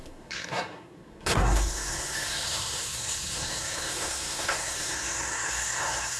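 A loud thud about one and a half seconds in, then a tap running steadily into a sink.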